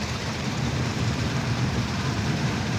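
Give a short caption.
Fairground mini train ride running on its circular elevated track: a steady low rumble from the ride's drive and wheels.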